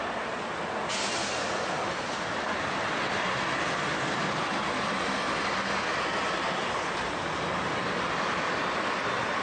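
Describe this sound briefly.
A large vehicle running steadily.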